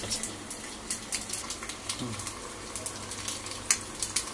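Oil tempering of mustard seeds, green chillies and curry leaves sizzling in a kadhai, with many light, irregular crackling ticks over a faint hiss.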